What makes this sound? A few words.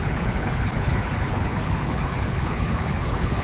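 ambient noise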